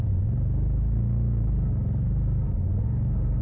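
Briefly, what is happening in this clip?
Side-by-side UTV engine running under load, heard from inside the cab, its revs rising and falling as the machine crawls up a steep, rocky trail.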